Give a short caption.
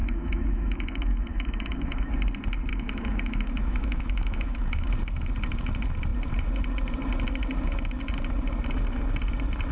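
Wind buffeting a body-mounted action camera while riding a mountain bike fast over a dirt trail, with the bike rattling over bumps.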